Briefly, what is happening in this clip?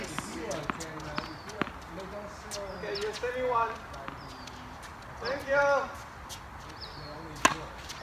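Tennis ball struck by racquets and bouncing on a hard court during a rally: scattered sharp pops.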